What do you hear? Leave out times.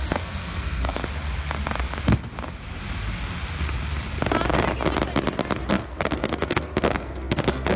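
Fireworks display: aerial shells bursting in a continuous run of bangs.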